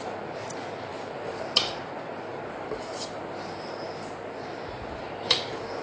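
Steel serving spoon clinking against steel bowls and a plate as curry is ladled out: a few sharp light clinks, the loudest about two seconds in and another near the end, over a steady low background noise.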